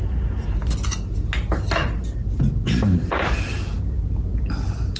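Light clicks and knocks of 3D-printed plastic and resin terrain pieces being handled, picked up and set down on a tabletop, a few scattered taps.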